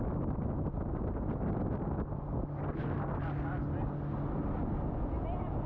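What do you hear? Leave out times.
A small tour boat running fast over open sea: a dense rush of wind on the microphone and spray off the hull.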